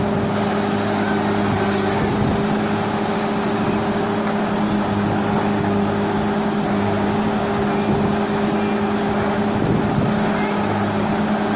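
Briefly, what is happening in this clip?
Large diesel engine of a Tata Hitachi EX600 excavator running with a steady drone while the machine works its arm and bucket.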